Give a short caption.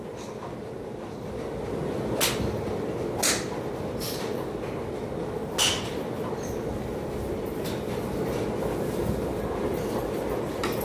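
Sharp, ringing cracks of golf clubs striking balls in neighbouring driving-range bays: four hits.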